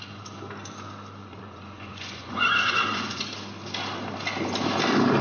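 A horse whinnies briefly about two seconds in. Then its hoofbeats build up louder and louder as it sets off, from a film soundtrack.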